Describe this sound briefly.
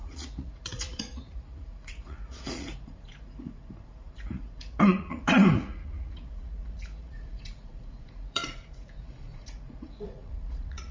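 Metal spoon and fork clinking and scraping against a glass soup bowl and a ceramic plate during eating, in scattered short clicks, with some chewing.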